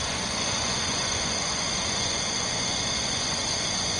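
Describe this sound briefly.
Night insect chorus of crickets and katydids: steady, unbroken high-pitched trilling.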